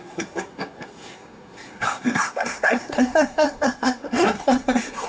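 A man laughing, a few short chuckles at first, then a longer run of rapid, rhythmic laughter starting about two seconds in.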